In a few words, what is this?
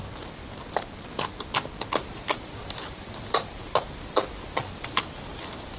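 slime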